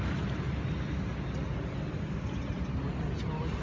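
Steady low outdoor rumble, with a few faint ticks over it.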